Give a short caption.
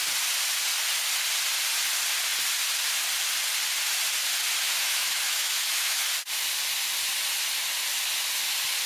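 Mountain waterfall rushing as a steady, even hiss of falling water.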